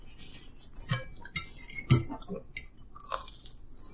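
Chewing and mouth sounds of people eating spaghetti and garlic bread, with scattered light clicks and clinks of a fork on a plate.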